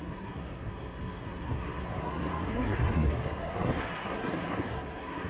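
Airbus A380 taking off under takeoff thrust: a steady jet roar with a deep rumble, swelling louder about two and a half seconds in as the airliner lifts off.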